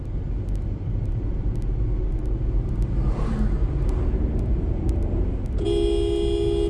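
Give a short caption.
Steady low rumble of road and engine noise heard from inside a moving car on a highway.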